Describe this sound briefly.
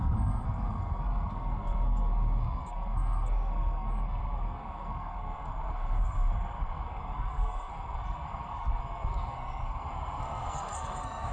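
Radio-controlled model Caterpillar bulldozer's electric motors and gearing whining steadily as it pushes soil with its blade.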